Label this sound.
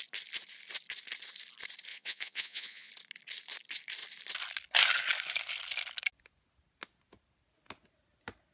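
mortar and pestle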